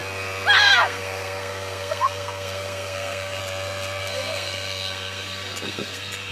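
Quad bike (ATV) engine running with a steady drone while it tows a rider through the snow. Two loud, high-pitched yells come near the start, with a short, fainter call a little later.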